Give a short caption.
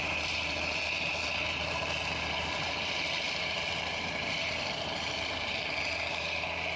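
Snowcat diesel engines running steadily as the piste groomers drive off along the slope, the sound slowly fading as they move away.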